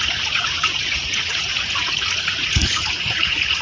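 Small woodland stream trickling over stones: a faint, steady babble of running water.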